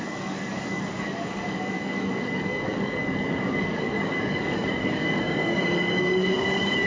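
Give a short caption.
Electrostar electric multiple unit pulling away from the platform. Its traction motor whine climbs steadily in pitch as it gathers speed, over a steady high tone.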